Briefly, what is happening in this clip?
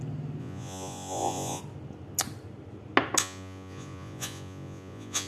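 A string of about eight sharp clicks and clinks from glassware being handled, over a low steady hum.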